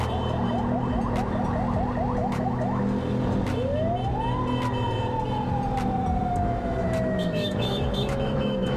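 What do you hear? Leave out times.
Ambulance siren.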